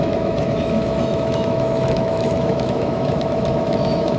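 Model Class 66 diesel's ESU LokSound 'Hifi' sound decoder playing its engine sound through a small EM2 speaker: a steady drone with one held tone, the recorded EMD two-stroke V12. Light clicks from the wagons' wheels on the track run through it.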